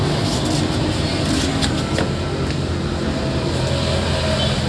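Steady low rumble of distant road traffic, with a few faint clicks.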